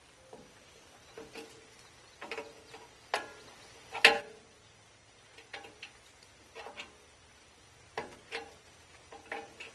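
Hand tool clicking and clinking against the metal hub of a condenser fan blade as its set screw is tightened onto the new fan motor's shaft: irregular metallic ticks, some with a short ring, the loudest about four seconds in.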